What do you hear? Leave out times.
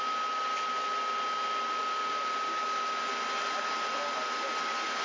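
Steady machinery noise of a yacht engine room: a loud, even rushing hiss with a constant high whine over it and no change throughout.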